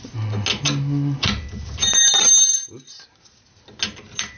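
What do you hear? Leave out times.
Hand ratchet clicking as a 14 mm socket tightens a brake caliper slide-pin bolt.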